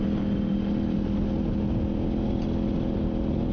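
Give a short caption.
KTM 790 Adventure R's parallel-twin engine, fitted with an Arrow titanium slip-on and de-cat mid pipe, running at a steady cruise on a dirt track.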